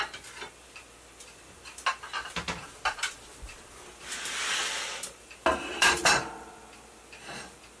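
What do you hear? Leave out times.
Dinner plates and kitchenware clinking and clattering as plates are taken out and set down on the counter.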